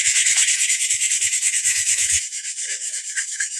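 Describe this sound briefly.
Sandpaper rubbed back and forth by hand over a steel axe head, a scratchy rasp.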